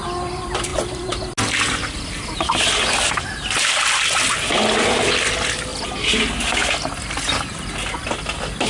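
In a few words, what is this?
pouring water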